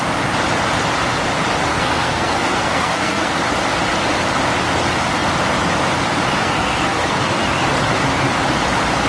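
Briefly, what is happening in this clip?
Steady rushing of flowing river water, with a faint low rumble that comes and goes underneath.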